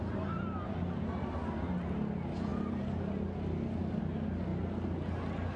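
Super stock pulling truck's engine idling steadily with a deep, even rumble.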